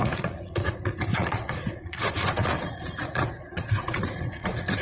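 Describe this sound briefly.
Irregular crinkling, clicking and scraping as a hand works at plastic-wrapped ice and foil in a refrigerator freezer compartment jammed with built-up ice.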